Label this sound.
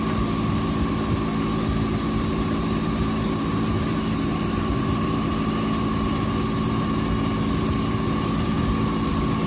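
truck engine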